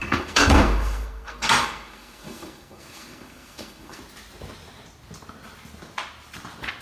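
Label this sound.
door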